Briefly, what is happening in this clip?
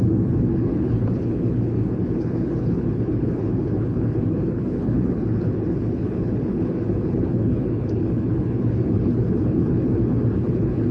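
Steady road and engine noise of a car cruising, heard inside its cabin: an even low rumble that holds level.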